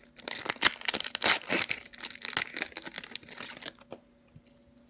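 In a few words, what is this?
booster pack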